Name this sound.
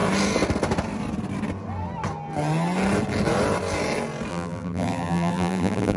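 car engine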